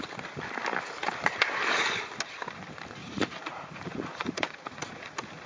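Skate blades scraping over natural lake ice, with sharp clicks and taps scattered throughout and a louder scraping swish about one and a half seconds in.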